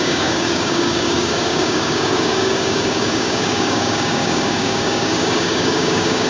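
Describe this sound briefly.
Engines of a coach bus and an SUV labouring through deep mud: a steady drone that wavers slightly in pitch.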